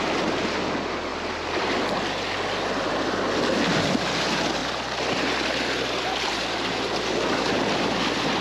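Waves surging and splashing over jetty rocks right at the microphone, with water dashing over it; a steady churning wash with no clear pauses.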